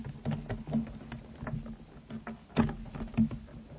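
Irregular knocks, taps and rustles of handling at a wooden lectern, picked up close by its microphone, with the loudest knock about three seconds in, over a low steady hum.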